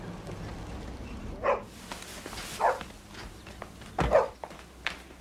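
A dog barking: about four short single barks roughly a second apart, with a low thump about four seconds in.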